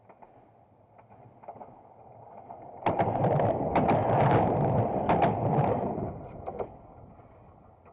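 A train passing directly over a camera set between the rails. Faint ticks come from the rails as it approaches, then about two and a half seconds in it arrives with a sudden loud clatter of wheels on the rails and sharp knocks. This lasts about four seconds and stops abruptly, leaving faint rail noise.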